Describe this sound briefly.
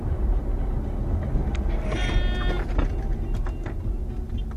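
Steady road and engine rumble of a vehicle driving on a highway, heard from inside the cabin.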